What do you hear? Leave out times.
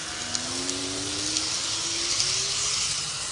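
KATO N-scale E217 series model train running past on a curve of Unitrack: a hiss of wheels on rail and a faint motor whine that rises in pitch, with light scattered clicks.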